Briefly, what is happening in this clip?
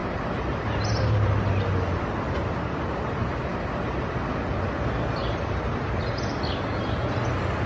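Steady distant city traffic noise, with a few short high chirps now and then.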